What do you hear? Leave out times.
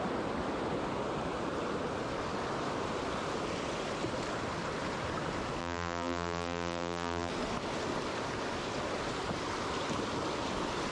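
River rapids rushing over boulders in a fast, rocky stream: a steady whitewater rush.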